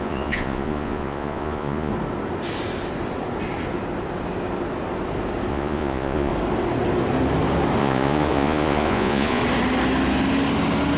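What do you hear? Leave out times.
City bus running along the street.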